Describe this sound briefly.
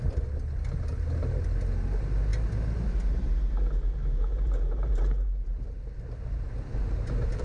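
Toyota four-wheel-drive vehicle driving over a rough lava-field track: a steady low rumble of engine, tyres and wind.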